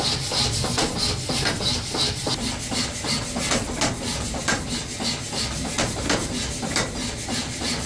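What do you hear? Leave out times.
Power hammer striking hot steel on the anvil during forging: quick runs of sharp metallic blows, with the machine's steady low hum underneath.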